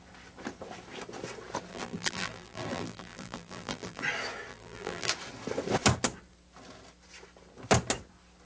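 A locked door being tried and pounded on: irregular knocks and rattles of the door and its handle, ending in two hard fist blows close together about seven and a half seconds in.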